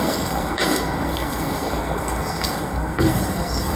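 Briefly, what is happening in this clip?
Spatula stirring and tossing glass noodles and cabbage in a pan of simmering broth, making wet, liquid stirring sounds.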